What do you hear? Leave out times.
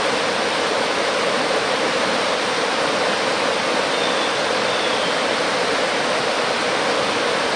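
Mountain stream rushing steadily over rocks and small cascades.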